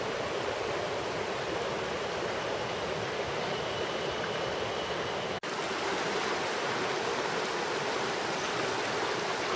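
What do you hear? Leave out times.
Steady rush of a small, clear mountain stream running over shallow rocky riffles.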